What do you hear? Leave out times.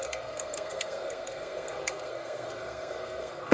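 Scattered light metallic clicks of a hand tool working the housing bolts of a Holset HX40W turbocharger, over a steady workshop hum.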